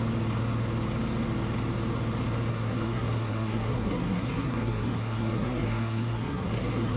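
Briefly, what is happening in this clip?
Cub Cadet Enduro XT1 ST54 riding lawn mower engine running steadily, a loud, even low hum with no revving or change in load.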